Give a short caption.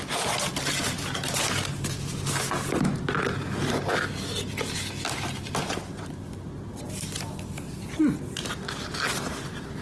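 Tissue paper crinkling and a cardboard gift box being handled and opened, in scattered short rustles and scrapes.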